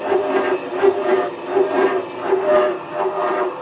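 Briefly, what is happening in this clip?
Homemade slitting saw on a milling machine cutting a slot in a metal hinge blank, giving a loud, shrill, pulsing chatter that sounds bloody awful. The machinist thinks it may be taking too heavy a cut.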